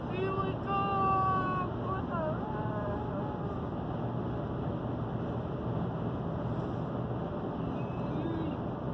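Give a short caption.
Steady road and tyre noise inside a moving car's cabin on the highway.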